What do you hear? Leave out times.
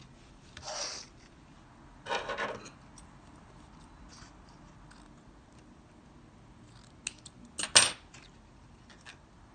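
A few soft rustles as organza ribbon is rolled.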